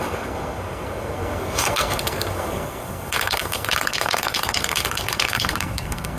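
A faint low hum, then a single sharp click about one and a half seconds in. From about halfway there is a quick, irregular run of dry crackling clicks lasting nearly three seconds.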